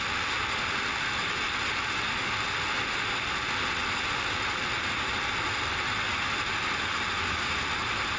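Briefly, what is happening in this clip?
Wind rushing over a helmet-mounted camera in wingsuit BASE flight.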